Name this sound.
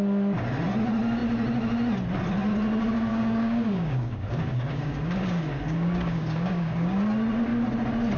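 rally car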